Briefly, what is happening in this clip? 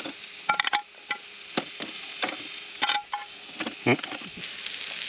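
Lobster searing on a hot barbecue grill, sizzling steadily.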